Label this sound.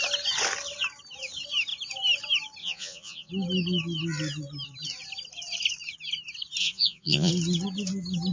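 chick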